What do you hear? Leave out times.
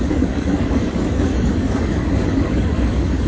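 Freight cars rolling past: a loud, steady rumble of steel wheels on the rails, without a break.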